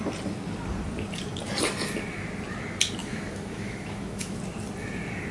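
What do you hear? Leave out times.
Fingers kneading rice and dal on a stainless steel plate: wet squishing with scattered sharp clicks of fingers and food against the metal.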